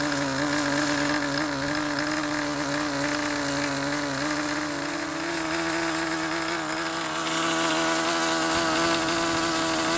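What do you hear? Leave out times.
SuperTigre G51 two-stroke glow engine running steadily at about 8,600 rpm, turning a 10x6 propeller, still set rich of peak for break-in after a rebuild.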